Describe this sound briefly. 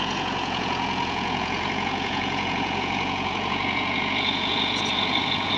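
BEML D50 crawler bulldozer's diesel engine running steadily while the machine pushes soil with its blade.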